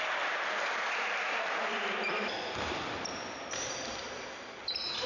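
Basketball game in a large gym: the ball bouncing on the wooden floor, shoes squeaking and players calling out. A voice-like call rises and falls about five seconds in.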